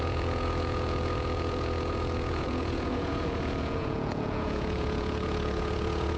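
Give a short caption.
A mini bike's small engine, fitted with an oversized 22 mm carburetor, pulls at a steady speed on the road with wind rushing past.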